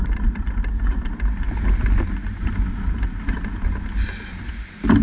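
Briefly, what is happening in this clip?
Wind rumbling and buffeting across an action camera's microphone, with irregular bumps and knocks of handling as the wearer moves.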